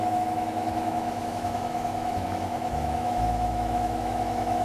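Stepper motors of a 6012 CNC router whining steadily as the gantry is jogged along the X axis with a handwheel pendant. Under the whine is a lower hum that shifts in level a few times.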